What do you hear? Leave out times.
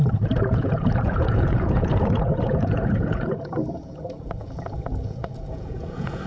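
Scuba diver breathing through a regulator underwater: loud gurgling rushes of exhaled bubbles alternate with quieter spells, with scattered clicks from handling of the camera housing.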